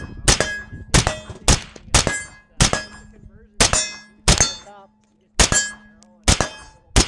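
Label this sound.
rifle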